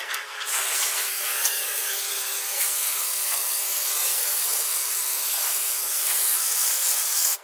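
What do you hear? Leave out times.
High-pressure water spray from a pressure washer hitting a flagstone patio as a loud hiss. It starts and stops abruptly several times, in long spells and short bursts.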